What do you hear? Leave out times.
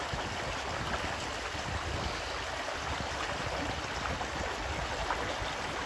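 Shallow creek running over rocks, a steady rush of water.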